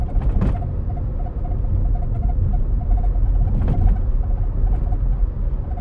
Kramfors N, Sverige - Snowy mountain drive in old Volvo
Movable recording from inside my old Volvo on snowy bumpy roads in the mountains down to a less bumpy coastland rainy urban place, and the car (which isn´t in very perfect state) made some wonderful composition by itself - so i had to record this. The actual road is the mountain road between Sollefteå and Örnsköldsvik. When the recording is starting we´re somewhere around Gålsjö and when it is stopping we´re in Örnsköldsvik city by the seacoast. The climate changes as the vehicle moves more down to the sealevel. More high up there is a lot of snow (and problems with the state of the road aswell).
Some notes written on the 3rd jan 2012:
the actual car journey was made in december, around the 8th 9th or
something thereabout - and captures a sound i have been hearing for
years in my car - - that only comes through under some special
conditions - it´s like the weather humidity is affecting the
squeeking... well you will hear - it´s not very special except this
Sweden, 10 December 2011